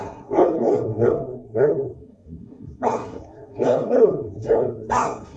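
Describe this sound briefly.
Shelter dogs barking again and again, first in long overlapping runs.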